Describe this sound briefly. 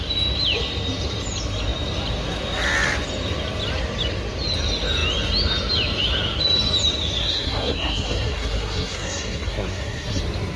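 Birds calling throughout, with many short high chirps and a few louder, harsher calls scattered through, over a steady low rumble.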